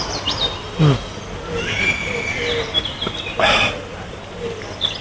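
Small birds chirping and twittering throughout, with a man drinking beer from a bottle: a short low gulp-like sound about a second in and a brief breathy exhale a little past halfway as he lowers the bottle.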